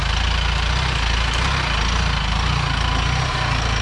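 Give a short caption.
An off-road 4x4's engine running on a rough track.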